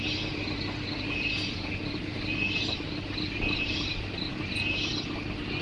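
Cicadas calling in a loud, shrill chorus that swells in pulses about once a second, with quicker rapid pulses between the swells, over a low steady hum.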